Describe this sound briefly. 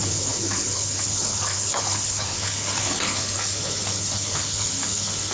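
Steady background hiss with a low hum, broken by a few sharp taps and clicks as cardboard parts boxes are handled.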